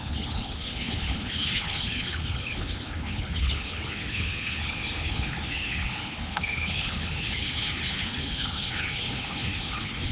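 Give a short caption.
Grey-headed flying-foxes calling in a roosting colony: a continuous chorus of high-pitched squeaks and chatter from many bats.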